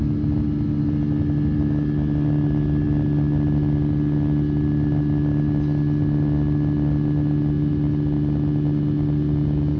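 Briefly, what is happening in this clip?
Aircraft engines droning steadily at climb power just after takeoff, heard from inside the cabin: a loud, even hum with a few fixed tones that do not change pitch.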